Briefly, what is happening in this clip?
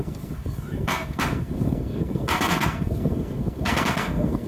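Military side drum beating a marching cadence: sharp strokes at uneven spacing, some in quick pairs, all the way through. A steady low rumble of wind on the microphone lies underneath.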